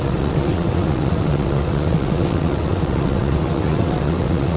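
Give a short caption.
Diesel passenger train standing at a station platform, its engine idling with a steady low drone.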